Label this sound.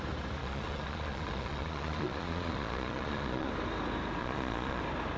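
heavy vehicle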